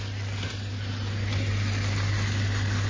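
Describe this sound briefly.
Pull-back toy battle cars running on a tile floor: the wound-up gear motors whirring, with several sharp clicks and knocks as the cars bump into each other.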